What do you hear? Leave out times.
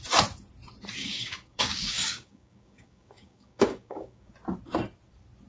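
Kitchen handling noise.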